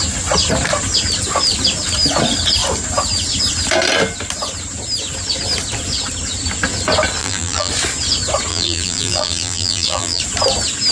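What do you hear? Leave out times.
Chicks peeping, many short high chirps in quick succession, mixed with occasional knocks and clinks of pots being handled.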